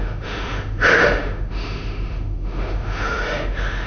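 A woman breathing hard from exertion during a dumbbell exercise: several audible breaths, the loudest a sharp one about a second in.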